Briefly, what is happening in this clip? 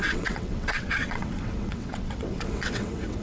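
Small metal clicks and scrapes of a Phoenix Arms HP22 pistol's slide and barrel being fitted back onto the frame.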